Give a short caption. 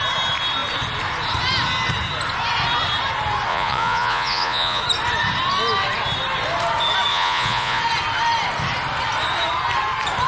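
Busy indoor volleyball hall: many overlapping voices of players and spectators, with a volleyball bouncing and thudding during play and short high squeaks now and then.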